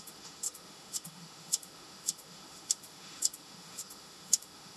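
Kitchen scissors snipping fresh basil leaves over a saucepan: faint, sharp clicks about twice a second.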